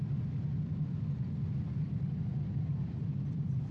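A steady low drone with no breaks or sudden sounds, a background bed that also runs on under the speech.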